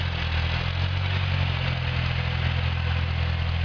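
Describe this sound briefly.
Homemade backhoe's Wisconsin engine running steadily under the operator's control. Its note shifts briefly a few times as the boom and bucket are worked hydraulically.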